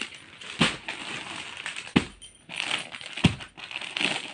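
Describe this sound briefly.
Plastic packaging of folded suits crinkling and rustling as it is handled, with several knocks as the packets are moved and set down.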